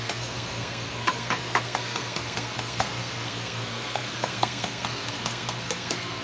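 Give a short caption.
Light, irregular taps and clicks of fingers handling a cardboard doll box with a clear plastic window, over a steady low hum.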